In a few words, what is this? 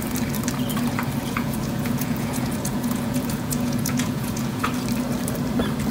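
puppy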